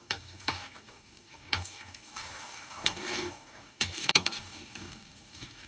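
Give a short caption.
Metal ladle stirring basmati rice in plenty of water in an aluminium pot, with irregular sharp knocks and scrapes of the utensil against the pot and water sloshing.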